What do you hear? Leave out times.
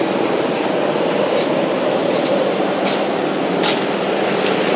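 Steady background hiss with a thin high whine throughout, and a few faint clicks.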